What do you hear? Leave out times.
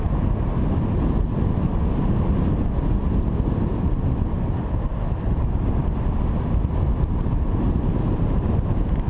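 Steady rush of wind buffeting the microphone of a camera carried on a paraglider in flight.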